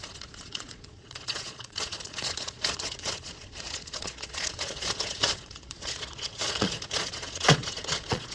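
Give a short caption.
Clear plastic bag crinkling and rustling as it is cut open with scissors and pulled off a sprue of plastic model-kit parts.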